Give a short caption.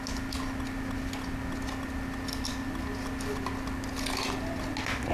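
Light, scattered plastic clicks and taps as the hands work the white propeller guards and arms of a small toy quadcopter drone. A faint steady hum sits underneath.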